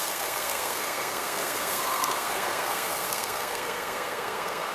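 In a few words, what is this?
knife chopping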